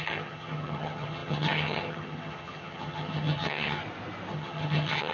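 Kitchen knife slicing a round eggplant (brinjal) into thin rounds on a board: four separate cuts, roughly one every one and a half seconds, the third the loudest.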